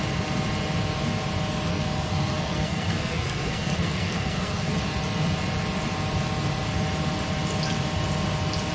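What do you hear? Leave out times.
Fish cakes shallow-frying in a pan of hot oil on a gas stove, a steady sizzle over a constant background hum.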